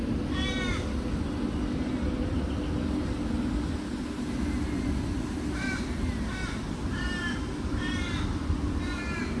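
A crow cawing: a series of harsh calls, two near the start and five more in quick succession from about five seconds in, over a steady low rumble.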